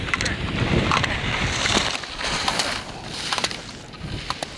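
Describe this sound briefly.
Slalom skis carving on firm groomed snow.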